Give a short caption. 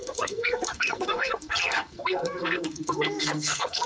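Chukar partridges calling.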